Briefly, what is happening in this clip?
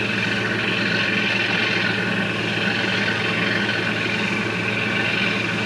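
Steady engine drone with a hiss over it, unchanging in level.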